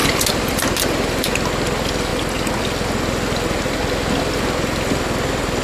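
A boat's motor running steadily, with water sloshing around the hull. A few light clicks in the first second and a half.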